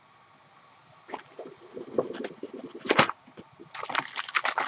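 Plastic packaging being handled: irregular rustling and crinkling that starts about one and a half seconds in and grows denser near the end, with a sharp click about three seconds in.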